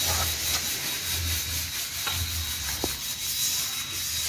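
Masking tape being worked along a boat hull, rubbing as it is pressed down by hand, over an intermittent low rumble, with one sharp click about three seconds in.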